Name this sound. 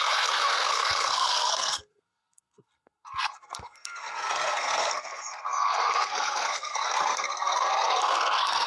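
toy car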